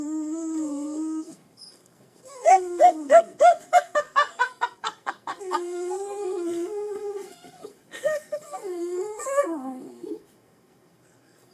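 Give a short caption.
A chiweenie and a Jack Russell terrier whining, worked up at the sight of a rabbit.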